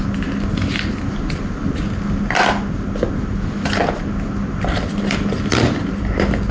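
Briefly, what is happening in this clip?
Handling of earbud packaging on a table: paper cards, cardboard boxes and a plastic charging case giving scattered light clicks, taps and rustles.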